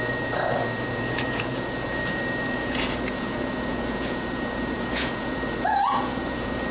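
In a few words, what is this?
raccoon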